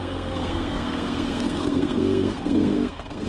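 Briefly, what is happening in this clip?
Husqvarna TX300 two-stroke dirt bike engine under way.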